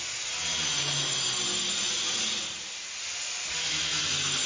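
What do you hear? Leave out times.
Electric power tool running steadily under load.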